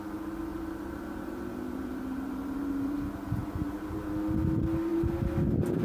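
Xpelair Taurus T10 desk fan motor slowly spinning up after being switched on, its hum rising gradually in pitch. From about three and a half seconds in, low rumbling gusts come in as its airflow hits the microphone.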